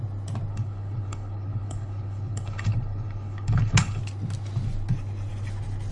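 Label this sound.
computer keyboard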